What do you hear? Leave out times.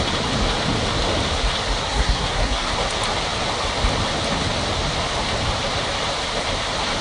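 Rain falling steadily through a thunderstorm, with low rolls of thunder.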